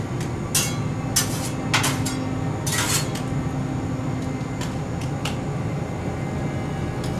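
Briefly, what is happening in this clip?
Diner kitchen ambience: a steady low hum with a few short clinks and clatters of dishes and utensils.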